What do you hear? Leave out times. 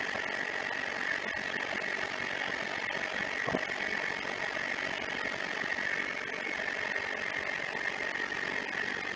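Electric hand mixer with dough hooks running in a bowl of flour, mixing dough.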